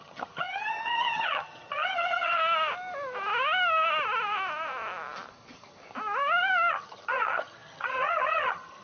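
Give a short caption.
Newborn dachshund puppy crying.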